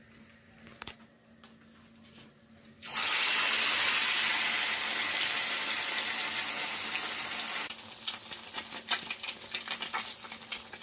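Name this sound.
frying oil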